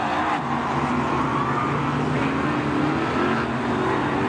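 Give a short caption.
Several BriSCA F1 stock cars' V8 engines running together, loud and continuous, with the pitch rising and falling as cars pass.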